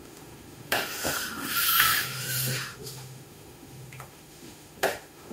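Steel spoon scraping and stirring thick sheera in a stainless steel pan: a soft rasp for about two seconds, then one short knock near the end.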